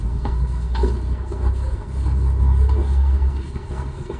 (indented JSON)
{
  "title": "mettmann, gasse, stufe",
  "description": "kleiner gassenaufgang zum markt, treppen, lose steinstufe, mittags\nsoundmap nrw: social ambiences/ listen to the people - in & outdoor nearfield recordings",
  "latitude": "51.25",
  "longitude": "6.98",
  "altitude": "129",
  "timezone": "GMT+1"
}